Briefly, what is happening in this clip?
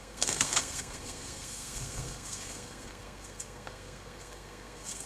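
Bare hands squeezing and squishing boiled potato into mash.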